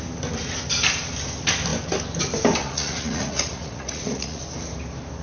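Small clicks and soft crackles of fingers pulling cooked fish flesh apart and off the bones, with one sharper tap about two and a half seconds in, over a steady low hum.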